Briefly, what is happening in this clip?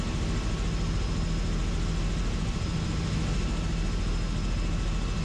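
Helicopter in flight: a loud, steady rotor and engine drone with a deep hum and thin, steady high whines over it.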